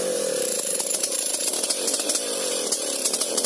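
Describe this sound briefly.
Two-stroke Stihl chainsaw running hard while it rips lengthwise along a large log, its engine pitch repeatedly sweeping up and down as the chain cuts.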